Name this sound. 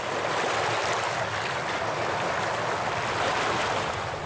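waves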